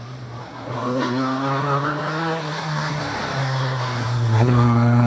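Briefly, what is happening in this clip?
Race car's engine driving a slalom course, pulling up through the revs and dropping back again and again as the driver accelerates and lifts off between gates.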